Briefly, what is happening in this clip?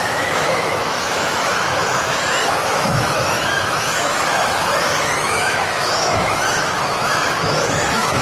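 Electric off-road RC cars of the modified motor class racing together: many overlapping high motor whines rising and falling as the cars speed up and slow down, over a steady rush of tyres on the floor.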